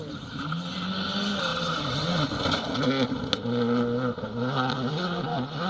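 Škoda rally car driving hard on a gravel stage. The engine revs up and falls back several times through gear changes and lifts, loudest in the middle as the car passes close.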